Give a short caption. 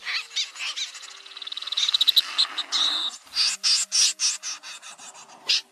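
Snipe calls played as a trapping lure.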